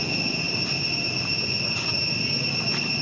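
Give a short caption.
Cicadas droning in one steady, high, unbroken tone, over a low, even rumble of background noise.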